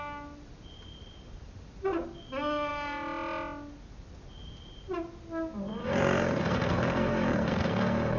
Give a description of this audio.
cricket outside, exercising creaking with wooden doors inside